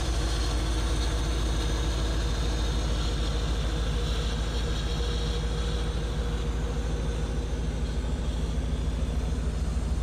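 Chevrolet 502 cubic-inch big-block V8 with aluminium heads running at a steady idle, a deep even rumble.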